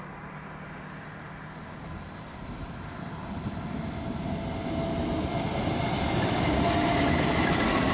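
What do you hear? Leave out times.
Taiwan Railways EMU400 electric multiple unit approaching along a viaduct.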